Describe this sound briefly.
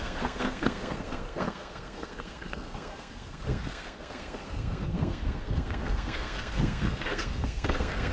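Mountain bike being ridden fast down a woodland trail: wind buffeting the microphone over the rumble of tyres on leaf-covered dirt, with frequent knocks and rattles as the bike goes over bumps.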